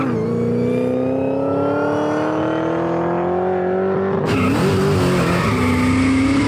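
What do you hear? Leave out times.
V8 drag cars, a twin-turbo BMW M8 Competition and an LS3-powered Pontiac GTO, accelerating hard from a standstill. Engine pitch climbs and drops back at each of several upshifts.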